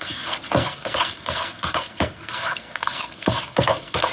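Thick mashed-potato filling being stirred hard in a stainless steel bowl, the utensil knocking against the bowl in quick, irregular strokes, about two or three a second, with scraping between them.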